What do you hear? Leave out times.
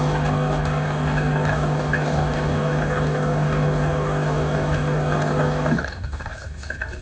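DeLonghi La Specialista espresso machine pulling a shot: its pump hums steadily while espresso trickles into a glass.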